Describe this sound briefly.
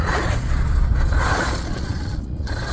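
Electric RC monster truck driving over asphalt strewn with dry leaves: the tires scrape and crunch over grit and leaves, growing louder and fading as it comes and goes.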